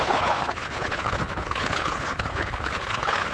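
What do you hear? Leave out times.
Wind buffeting the microphone on a moving motorbike, a loud, steady rush with deep road rumble.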